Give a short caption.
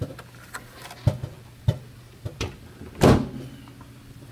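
Scattered sharp pops and clicks over a faint low hum, which the speaker puts down to wind outside.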